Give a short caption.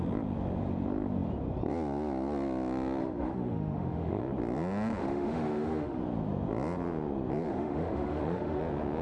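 2017 Yamaha YZ250F's single-cylinder four-stroke engine being ridden hard.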